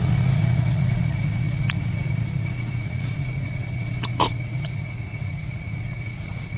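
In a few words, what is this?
vehicle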